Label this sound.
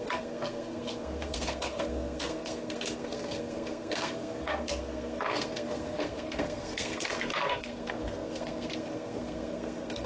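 dishes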